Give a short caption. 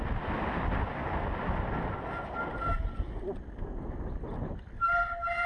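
Wind buffeting the microphone, with tyre and road noise, as an electric mountain bike descends a paved road at speed.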